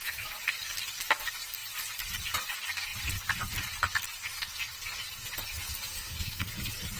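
Breaded chicken pieces shallow-frying in hot oil in a pan, sizzling steadily with scattered crackles and pops.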